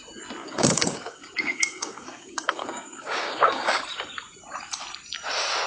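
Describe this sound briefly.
Wet nylon gill net being pulled in and handled over the side of a small boat: rustling net and splashes of water.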